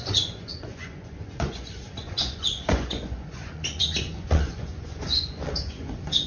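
Boxing gloves thudding as punches land during sparring, several times, with sneakers squeaking and scuffing on the floor in the footwork between blows.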